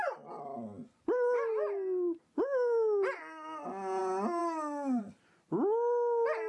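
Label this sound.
dog howl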